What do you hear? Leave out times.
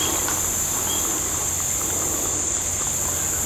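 Steady, high-pitched chorus of insects, crickets, with no other sound standing out.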